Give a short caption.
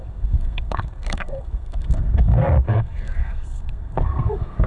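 A hooked largemouth bass splashing at the surface beside the boat as it is landed by hand, in a series of sharp splashes over a steady low rumble. A man's brief wordless vocal sounds come through a few times.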